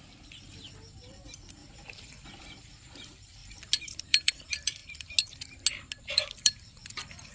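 Metal spoon clinking and scraping against a white ceramic bowl: a quick run of about a dozen sharp clinks in the second half, over a low steady background.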